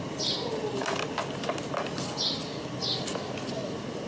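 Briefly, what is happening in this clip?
Scattered sharp clicks and taps of a screwdriver on the screws and plastic base plate of a car's power-folding side-mirror motor as the screws are turned.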